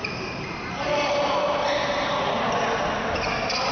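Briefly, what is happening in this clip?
Badminton rally in a large echoing sports hall: several short, high squeaks of court shoes on the floor and a few sharp racket hits on the shuttlecock, over a steady din of voices from the hall.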